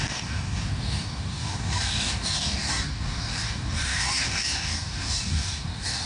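Wind rumbling on the microphone, with birds calling in short chirps throughout.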